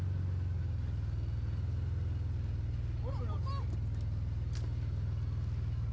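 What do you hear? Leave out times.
Side-by-side utility vehicle's engine running steadily at low trail speed, a continuous low drone heard from the cab.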